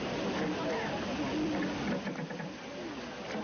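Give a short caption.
A group of people talking over one another, with no single voice standing out, over a steady background noise.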